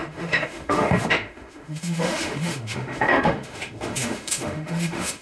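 Granite strips and hand tools being handled on a granite countertop: a series of hard clinks and knocks of stone on stone, the loudest about a second in and about three and a half seconds in.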